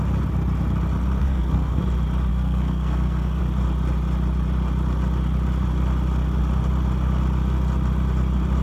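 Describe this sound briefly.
Vehicle engine running steadily while travelling along a road, with a constant low hum.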